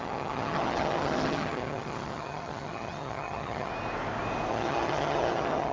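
Road level crossing warning alarm starting up about two seconds in, a short high tone repeating about twice a second, as the amber lights come on. Road vehicles drive past over it: one around half a second in, and a lorry, the loudest sound, near the end.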